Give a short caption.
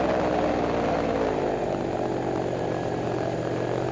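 Airboat engine and pusher propeller running under way: a loud, steady drone with many overtones.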